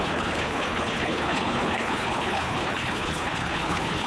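Steady hiss of city street traffic, with a few faint ticks.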